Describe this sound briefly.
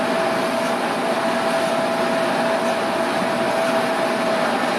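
Steady room noise: an even hiss and hum with a faint constant high tone, like a fan or electrical appliance running.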